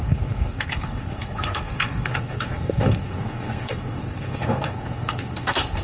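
Steady high-pitched drone of insects, with scattered light clicks and knocks from a wooden pen gate being unlatched and swung open. The loudest knock comes near the end.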